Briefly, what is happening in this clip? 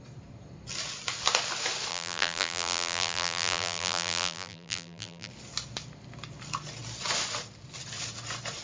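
Thin plastic bags rustling and crinkling as they are handled, in long stretches.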